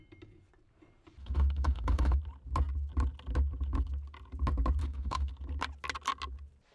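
Steel pry bar levering the side output flange out of a Supra limited-slip differential housing: a fast run of sharp metal clanks and clicks over a low rumble from the heavy housing shifting on the bench. It stops shortly before the end.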